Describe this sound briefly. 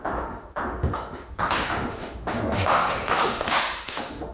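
Table tennis ball being hit back and forth in a rally.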